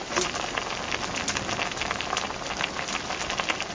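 Pot of kimchi hot-pot broth simmering, a faint bubbling with many small irregular pops and ticks.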